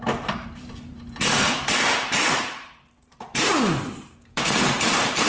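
Impact wrench hammering in three bursts as it loosens the 16 mm nuts holding a lower control arm to its ball joint, its pitch falling as it spins down after each burst.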